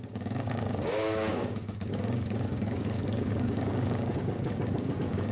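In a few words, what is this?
motorcycle engine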